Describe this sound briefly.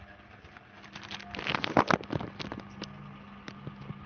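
Thin plastic packaging crinkling and rustling in several loud handling bursts as a wallet is unwrapped, with scattered clicks between them. A steady low hum runs underneath.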